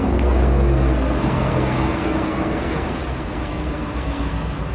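Low rumble with steady humming tones, loudest about a second in and then slowly fading.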